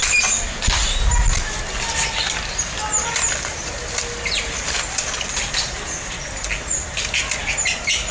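Hand pruning shears snipping small twigs off a fruit tree: a string of sharp clicks and snaps, with leaves rustling and a low rumble of branch handling in the first second and a half. Short high chirps repeat all through.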